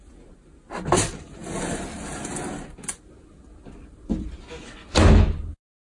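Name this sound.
door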